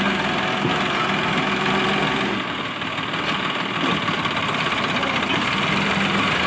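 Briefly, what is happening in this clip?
New Holland 3230 tractor's three-cylinder diesel engine running under load as it pulls a trolley full of mud through soft ground, hard enough to lift its front wheels.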